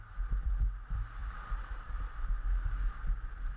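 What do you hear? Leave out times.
Downhill mountain bike ridden fast over a rough trail, picked up by a helmet-mounted camera: a steady loud rumble of wind and trail buffeting the microphone, with frequent sharp knocks and rattles from the bike over bumps.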